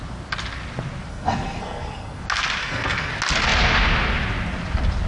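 Bamboo shinai striking and clacking against each other in several sharp cracks spaced a second or two apart, the loudest about three seconds in, together with a heavy stamp of a bare foot on the wooden floor. Near the end a fencer's drawn-out kiai shout begins.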